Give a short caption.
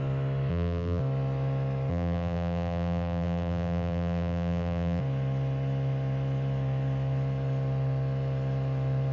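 Honda GX50 four-stroke single-cylinder air-cooled outboard on a kayak, running steadily at constant speed.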